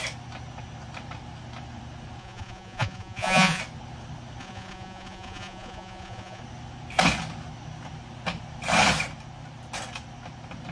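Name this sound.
power drill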